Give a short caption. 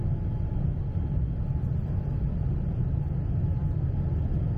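Steady, low rumble of jet airliner cabin noise, engine and airflow heard from inside the cabin at a window seat, with a faint steady whine above it, as the plane descends to land.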